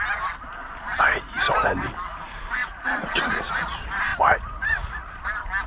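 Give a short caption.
A flock of snow geese calling, many short, overlapping high honks at once.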